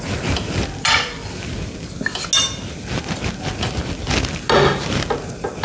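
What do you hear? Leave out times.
Brass murukku (sev) press being handled and filled with dough.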